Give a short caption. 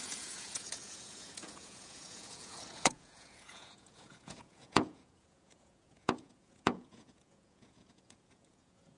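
Handling noise on the camera.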